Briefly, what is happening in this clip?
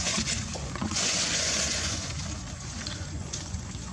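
Dry leaf litter rustling and crackling as a macaque mother and her baby shift about and handle the leaves.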